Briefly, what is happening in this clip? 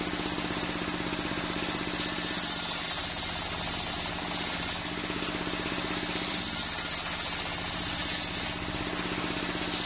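Homemade engine-driven circular saw bench running steadily while its blade rips jenitri wood slabs into boards. The cutting hiss comes and goes several times over the steady drone of the engine.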